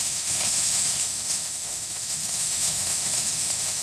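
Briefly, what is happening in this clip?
Yellow chive strips sizzling in hot oil in a nonstick frying pan.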